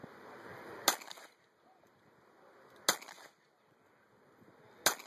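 Three single shots from a Glock 19 9mm pistol, fired slowly about two seconds apart, each a sharp crack with a short echo.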